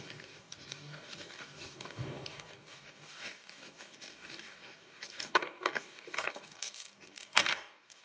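Hands rummaging through a jewellery box: rustling of fabric pouches, with a run of sharp clicks from the jewellery and box in the second half, the loudest about three quarters of the way through.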